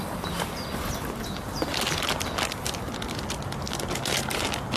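Small clear plastic bag crinkling and rustling in sharp crackly bursts as it is handled and opened, starting about two seconds in. Before that, a bird gives a few repeated short descending chirps.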